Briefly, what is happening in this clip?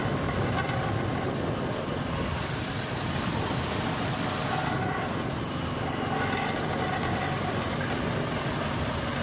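Motorised rail draisine riding along narrow-gauge track: its engine running steadily and its wheels rolling on the rails.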